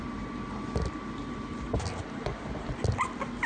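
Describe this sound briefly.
Maltese puppies at play.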